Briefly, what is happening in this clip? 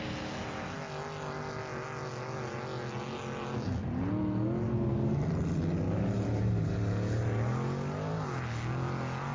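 Lifted Chevy mud trucks' engines revving hard, the pitch climbing and falling again and again as the throttle is worked, over the rush of tyres throwing mud and water.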